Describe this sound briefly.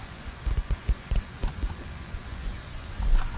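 Close-miked fidgeting with small objects: light clicks and taps in irregular clusters, with a few soft low bumps.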